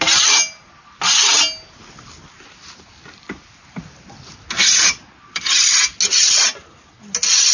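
A scythe blade being sharpened with a whetstone: seven quick hissing strokes of stone on steel, two near the start and then five more in a faster run after a pause of a few seconds.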